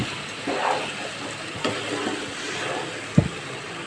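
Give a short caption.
Spiced meat pieces sizzling in hot oil in a non-stick pan while a plastic spatula stirs them, scraping and knocking against the pan.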